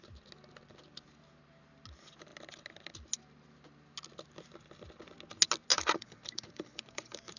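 Light clicks and taps of a hand screwdriver driving small screws into a portable Bluetooth speaker's end caps. About five and a half seconds in, a quick cluster of louder knocks and clatter as the speaker's casing is handled and set down on a wooden desk.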